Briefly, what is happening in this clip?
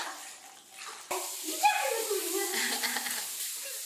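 Hands scrubbing a Persian cat's soaked fur in a bathtub, with small splashes.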